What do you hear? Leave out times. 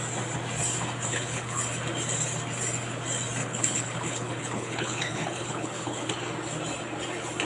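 Metal spoon stirring a pan of melted soap base and aloe vera gel, with scattered light clinks and scrapes against the stainless steel pan over a steady low hum.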